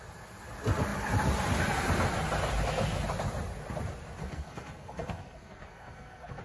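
Electric locomotives passing close by on a station track, their wheels knocking over the rail joints. The noise comes in loud about a second in and fades away as they move off.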